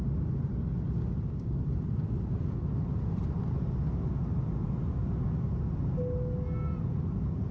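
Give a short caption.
Cabin noise of an Airbus A330-200's two Pratt & Whitney PW4168A turbofans at takeoff power during liftoff and initial climb: a loud, steady, deep rumble heard from inside the cabin.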